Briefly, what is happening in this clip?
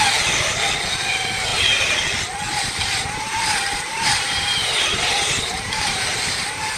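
Handheld angle grinder shaping a wooden spindle on the lathe. Its motor whine sags and recovers over and over as the disc is pressed into the wood, over a steady grinding hiss.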